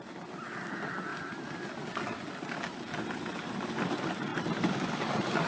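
Electric ride-on toy quad rolling over gravel: a steady crunching noise of its plastic wheels on the stones.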